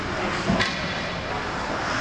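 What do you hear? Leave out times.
Ice hockey warmup ambience: a steady hiss of skates scraping the ice, broken by a few sharp knocks of pucks and sticks, with indistinct players' voices in the background.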